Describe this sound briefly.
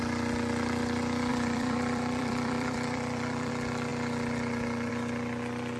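Mega truck's engine running hard and steady while its paddle tires spin in deep mud, the truck stuck in the pit.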